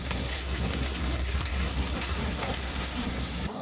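Chopped garlic and ginger sizzling in hot oil in a steel kadai, with a spoon stirring and scraping against the pan. A low rumble runs underneath and cuts off just before the end.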